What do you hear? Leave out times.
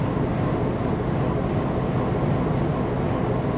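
Steady low drone of a passing coastal cargo ship under way, mixed with wind on the microphone.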